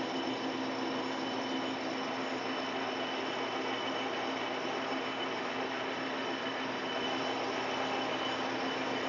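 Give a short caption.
Metal lathe running steadily with a constant whine, a boring bar cutting inside the bore of a spinning steel workpiece.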